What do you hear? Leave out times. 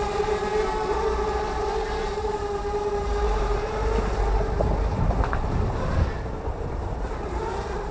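Fairy Air 33 Camero toy quadcopter's motors and propellers humming steadily in flight, heard close up through its onboard camera, the pitch wavering slightly.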